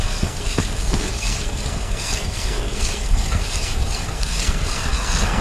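Bicycle rolling along a path, its freewheel and drivetrain ticking and rattling about twice a second, with a few sharper clicks and wind rumbling on the microphone.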